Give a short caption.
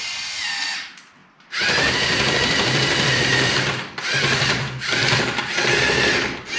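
Electric motors and plastic gear trains of a LEGO Technic tracked RC straddle carrier whirring with a whine as it drives and works.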